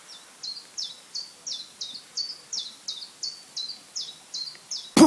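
A songbird calls a quick series of about a dozen short, high chirps, roughly three a second. Near the end a single loud, short sound cuts in, the loudest thing heard.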